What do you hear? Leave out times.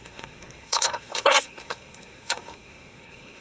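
Scattered light clicks and short rattles from handling a plastic relay base, wires and a screwdriver on a wooden bench, in small clusters with pauses between.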